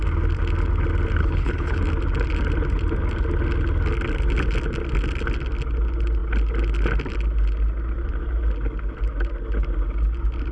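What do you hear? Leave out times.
Quad bike (ATV) engine running steadily while being ridden.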